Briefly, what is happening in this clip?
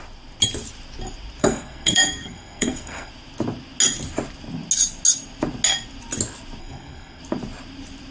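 Metal forks clinking against a glass bowl while tossing a salad.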